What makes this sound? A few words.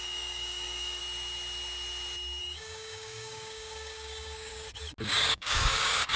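power drill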